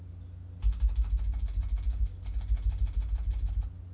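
Rapid keystrokes on a computer keyboard, about ten presses a second, starting about a second in with a brief pause midway. The keys are deleting a phrase of text character by character.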